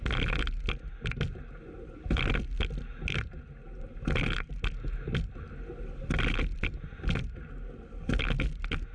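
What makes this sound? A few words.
rowing boat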